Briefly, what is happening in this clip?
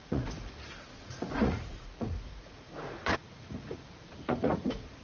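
A series of irregular knocks and bangs, about ten in all.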